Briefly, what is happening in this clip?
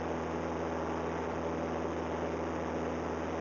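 Cessna 172's piston engine and propeller running at a steady drone at takeoff power, heard from inside the cabin as the plane leaves the runway and climbs out. The pitch and level hold even throughout.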